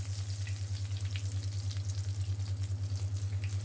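Breadcrumb-coated bread pizza puffs deep-frying in well-heated oil in a pan: a steady bubbling, crackling sizzle. Underneath is a loud, steady low hum.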